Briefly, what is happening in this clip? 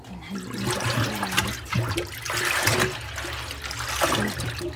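Water running and splashing in a top-loading automatic washing machine's tub, with a low steady hum underneath.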